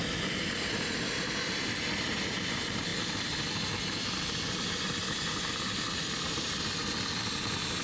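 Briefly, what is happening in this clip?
Dry Ice Energy blasting gun firing dry ice pellets on compressed air at engine-bay plastics: a loud hiss that wavers as the nozzle sweeps.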